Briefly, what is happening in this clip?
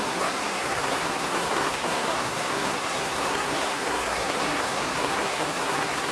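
Steady rain falling, an even hiss that holds level throughout with no thunder.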